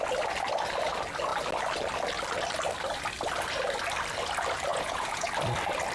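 Water trickling and splashing into a concrete catfish hatchery tank from its inlet pipe, a steady faint flow kept running constantly so the water stays fresh for the newly hatched fry. A brief low knock comes near the end.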